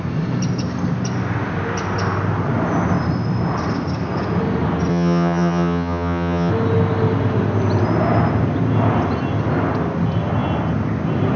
Contención Island Day 70 inner west - Walking to the sounds of Contención Island Day 70 Monday March 15th
The Drive Westfield Drive Parker Avenue Beechfield Road
Old bricks
dropping mortar
and crowned in ivy
The whine and growl of builders
ricochets around
hard to localise
In bright sun
passing walkers are well wrapped up
a chill wind blows